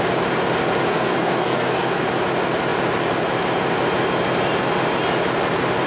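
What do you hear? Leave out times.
Ship's engine-room machinery running: a loud, even din with faint steady whines, unchanging throughout.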